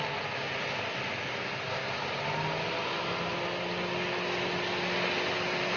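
Outrigger fishing boat's engine running at a steady pitch, over the wash of breaking surf.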